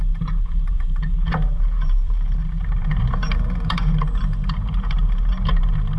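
A motor vehicle engine running steadily with a low hum, with a sharp click about three and a half seconds in.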